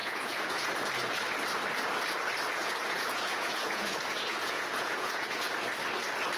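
Crowd in a meeting room giving a standing ovation: steady applause from many hands.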